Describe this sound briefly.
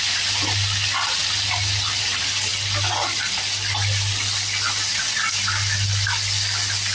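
Chicken pieces deep-frying in hot oil in a small pan: a steady sizzle with scattered crackling pops and clicks as a spatula turns the pieces, over a low pulsing hum.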